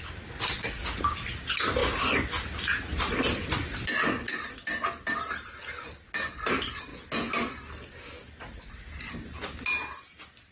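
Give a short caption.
Metal spoons and chopsticks clinking and scraping against ceramic bowls during a meal, with chewing and slurping of bean sprout soup and rice.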